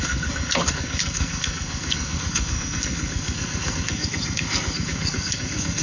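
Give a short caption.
Close-up eating sounds: a man chewing and smacking his lips as he eats fish with his hands, giving many short wet clicks.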